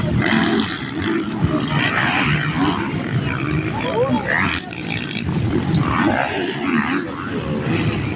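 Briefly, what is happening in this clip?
Several motocross dirt bikes' engines revving hard, with spectators' voices mixed in.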